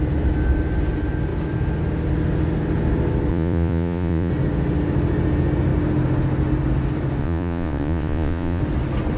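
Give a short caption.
Mercedes-Benz Citaro O530 bus's diesel engine running steadily under way, a continuous loud drone heard on board.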